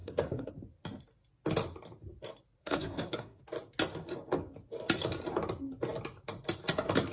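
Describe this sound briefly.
Adjustable wrenches clicking and scraping on a brass faucet cartridge and its nut as the cartridge is threaded back into the handle valve and tightened. The metallic clicks come quickly and irregularly, with a short pause early on.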